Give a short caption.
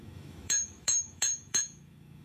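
Sharp metal-on-metal taps with a bright ring, in quick runs of four to six and a few single strikes: a steel pipe driving a socket down to seat a new bushing in a Toyota Avanza steering column tube.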